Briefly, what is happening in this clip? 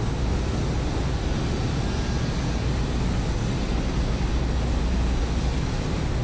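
Steady Manhattan street ambience: an unbroken low rumble of city traffic and street noise.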